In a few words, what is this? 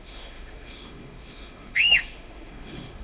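lovebird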